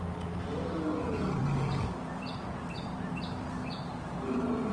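Tiger giving two low, drawn-out calls, one about a second in and another near the end. Four short bird chirps come in between.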